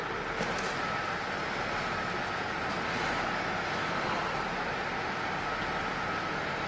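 A JR 701 series electric train standing at the platform, giving off a steady hum with a faint high whine running through it. A short click comes just after the start.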